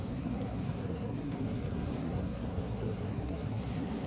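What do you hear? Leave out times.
Steady machine hum with a constant low tone over an even hiss, unchanging throughout.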